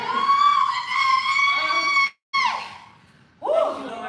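A high-pitched voice holding one long note for about two seconds. It cuts off suddenly into a moment of silence, then gives a short note that falls in pitch. Another rising-and-falling vocal sound comes near the end.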